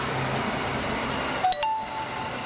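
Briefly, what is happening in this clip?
Heavy rain falling steadily, mixed with a KRL commuter electric train running past on the nearby track.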